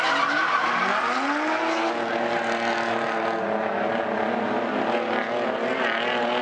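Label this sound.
car engine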